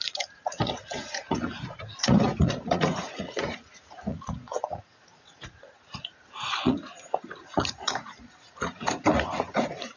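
Chewing and mouth sounds of people eating fried bananas close to the microphone, with irregular short clicks and smacks and a quiet pause around the middle.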